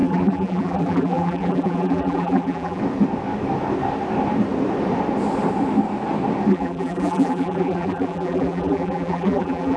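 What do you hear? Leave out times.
Diesel engine of CP 1557, an MLW-built locomotive with an Alco engine, running steadily as it hauls the train, heard from right behind the locomotive over wheels running on rail.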